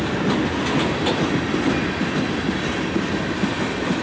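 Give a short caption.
CSX manifest freight train's cars rolling past close by: a steady loud rumble of steel wheels on rail with rapid clickety-clack over the rail joints.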